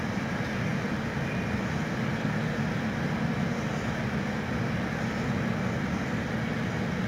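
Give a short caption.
Steady low rumbling background noise, even and unbroken, with a few faint soft ticks now and then.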